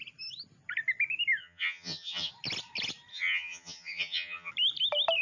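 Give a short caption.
Oriental magpie-robins (kacer) singing and chattering in a quick, unbroken run of whistled chirps and trills, the calls of a breeding pair.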